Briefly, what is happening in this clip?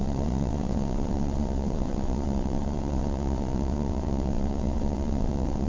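Steady low rumble of a car driving, from engine and road noise.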